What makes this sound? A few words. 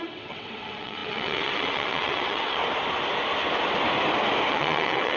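train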